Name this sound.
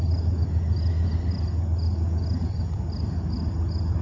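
cricket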